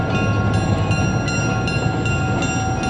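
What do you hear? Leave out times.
Diesel switcher locomotive rolling past close by, its wheels knocking over the rail joints.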